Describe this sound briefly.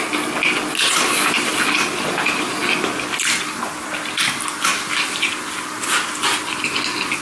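A person chewing a mouthful of a mini hamburger slider: soft, irregular mouth clicks and wet chewing noises.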